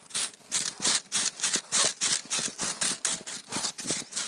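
A broom sweeping the ground in quick, scratchy strokes, about three a second, as the cattle yard is cleaned.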